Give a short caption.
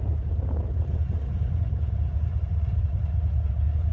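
Freight train led by a Norfolk Southern GE ES40DC diesel locomotive approaching and passing, with a heavy low engine rumble.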